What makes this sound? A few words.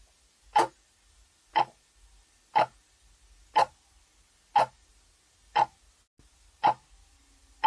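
clock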